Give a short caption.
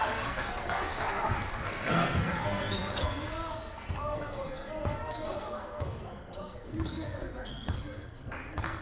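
A basketball being dribbled on a hardwood gym court, sharp repeated bounces echoing in a large gym, with players and coaches calling out.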